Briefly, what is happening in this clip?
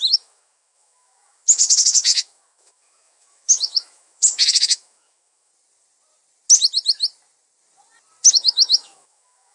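Cinereous tit (gelatik batu) singing energetically.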